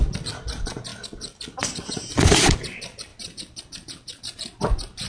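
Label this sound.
camera handling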